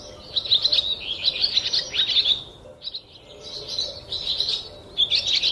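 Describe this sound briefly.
Small birds chirping and twittering in quick trills.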